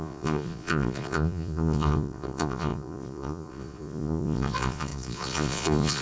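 Scattered sharp knocks and clicks of fishing tackle being handled against an aluminum jon boat, the loudest about half a second in and again near the end.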